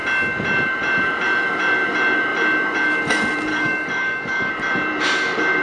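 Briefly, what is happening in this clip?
AMT commuter train passing close by.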